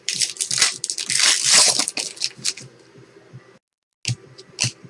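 A trading-card pack's foil wrapper crinkling as it is torn open: a dense rustle that swells for about two seconds and dies away, followed by a few light clicks.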